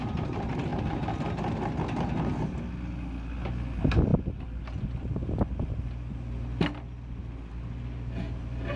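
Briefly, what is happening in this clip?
Mini excavator engine running steadily under hydraulic load, with scraping and several sharp knocks as a steel 4-in-1 bucket attachment opens, closes and scrapes mud across concrete.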